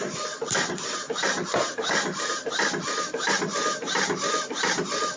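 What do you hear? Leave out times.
Epson WorkForce 30 inkjet printer, converted to a flatbed, running its print mechanism.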